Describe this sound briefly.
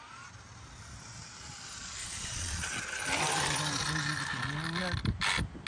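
Arrma Limitless RC car running on asphalt toward the camera, its electric motor and tyres on the asphalt growing steadily louder. There is a pitched whine that bends up and down.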